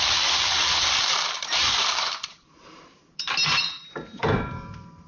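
A Milwaukee M12 cordless electric ratchet runs steadily for about two seconds, then briefly again, spinning the brake hose's banjo bolt out of the rear brake caliper. A few light metal clinks follow near the end as the bolt and hose fitting come free.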